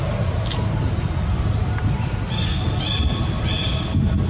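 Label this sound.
birds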